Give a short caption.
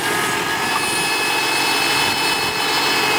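Tractor engine running steadily while driving a mounted backhoe digging soil, with a steady whine over the engine noise.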